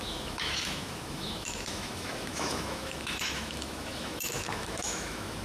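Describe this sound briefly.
Steel bolts clinking against each other and the metal as they are pulled out of a Mitsubishi 4B10 engine's upper oil pan and gathered in the hand.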